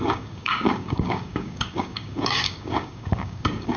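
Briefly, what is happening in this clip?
A person eating close to the microphone: wet chewing and lip-smacking clicks, with fingers working food in a small steel plate.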